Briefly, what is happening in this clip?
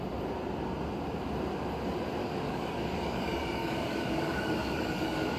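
Kintetsu 80000 series Hinotori limited express pulling into an underground station platform.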